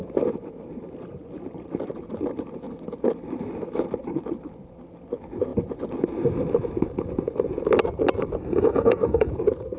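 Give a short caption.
Knocks and clatter in a small wooden boat over a steady low hum.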